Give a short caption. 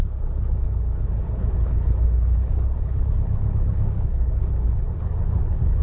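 Piper PA-28-161 Warrior's Lycoming O-320 four-cylinder engine running steadily at low power while taxiing, heard inside the cabin as a steady low rumble.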